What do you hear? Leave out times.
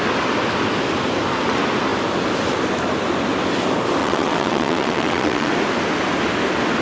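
Fast river water rushing steadily over rocks and through riffles.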